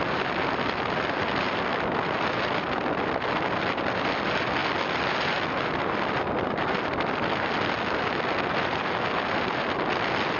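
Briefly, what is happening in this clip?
Steady loud rush of airflow and motor noise picked up by a GoPro riding on an X8 FPV plane in flight, with a thin high-pitched whine running under it.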